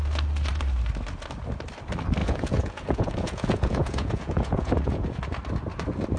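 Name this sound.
footsteps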